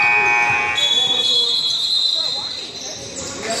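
Basketball game on a hardwood gym floor: a ball dribbling in low repeated thuds, with a high squeal for about the first second, then a steady high tone lasting almost three seconds.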